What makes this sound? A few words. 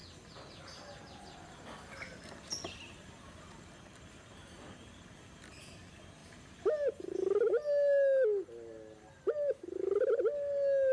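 dove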